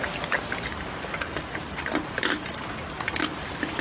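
A goat biting and crunching a peanut in its shell: a run of irregular, sharp crunches, the loudest about two seconds in.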